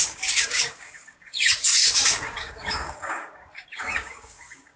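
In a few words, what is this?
budgerigar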